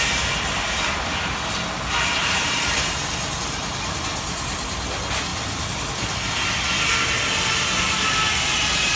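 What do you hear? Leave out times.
Steam traction engines powering a sawmill, with a steady low machinery rumble throughout.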